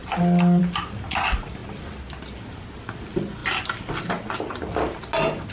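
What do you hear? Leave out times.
Close-up eating sounds: irregular wet mouth clicks and smacks.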